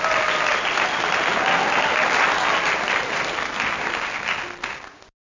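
Stock applause from a crowd, a dense steady clapping, which fades and stops about five seconds in.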